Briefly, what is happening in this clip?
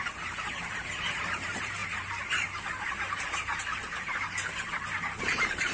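A large flock of 29-day-old broiler chickens clucking and cheeping together in a steady, dense chatter, over a faint low hum.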